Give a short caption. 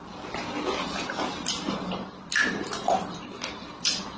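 A spoon scraping and clinking irregularly against a metal rice-cooker inner pot as rice porridge is scooped up and eaten, with a few louder knocks.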